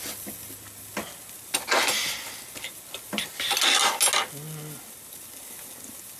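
Two short scraping, clinking handling sounds, about two seconds apart, as a small metal stove wrench is moved and set down on the bench beside the priming stove.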